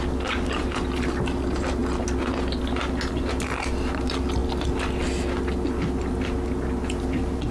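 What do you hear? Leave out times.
Close-up eating sounds of people eating rice, curry and raw vegetables by hand: chewing, biting and crunching with scattered small clicks, over a steady low hum.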